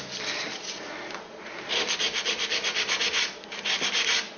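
Hand nail file rasping back and forth across the edge of a fingernail in quick, even sawing strokes, about six a second. A few light strokes come first, and the steady run starts about two seconds in.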